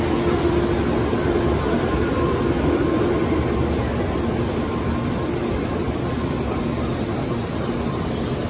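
Nozomi Shinkansen bullet train moving slowly along the platform: a steady rumble of wheels and running gear, with faint steady motor tones over the first few seconds, easing slightly toward the end.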